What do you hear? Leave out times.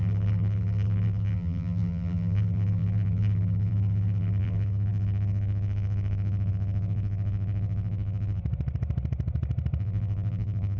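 Motorcycle engine running steadily while riding a gravel road, heard through an onboard camera, with a deep low rumble and some rattle from the rough surface.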